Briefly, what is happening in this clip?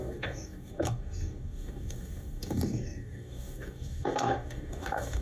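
Kitchen food-prep handling: scattered short clicks and taps of a knife and a wooden cutting board.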